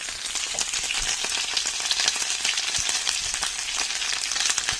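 Sliced potatoes frying in hot pork fat in a full frying pan: a steady sizzle with dense, fine crackling. This is the characteristic frying sound that shows the pan is hot enough and the potatoes are frying properly.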